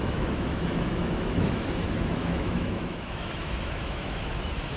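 Steady background rumble and hiss of a large exhibition hall, with faint distant voices.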